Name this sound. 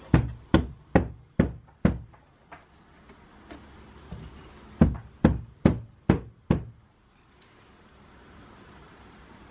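furniture assembly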